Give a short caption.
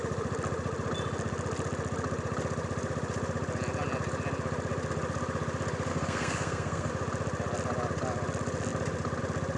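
Motorcycle engine running steadily while riding, picked up by a phone on a metal handlebar mount.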